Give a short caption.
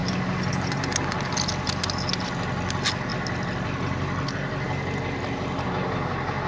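A tow truck's engine idling steadily.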